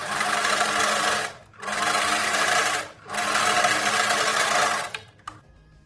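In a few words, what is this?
sewing machine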